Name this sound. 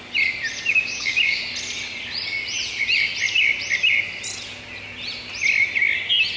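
bird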